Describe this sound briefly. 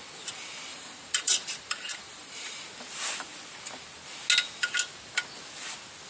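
Irregular metallic clicks and clinks of hand tools on a car's clutch pressure plate and its bolts, some with a brief ringing note, as the plate is bolted to the flywheel.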